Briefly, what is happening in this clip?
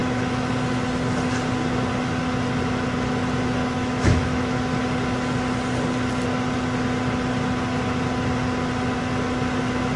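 Steady mechanical hum of a parked 2012–2019 Toyota Yaris hatchback standing with its windshield wipers switched on.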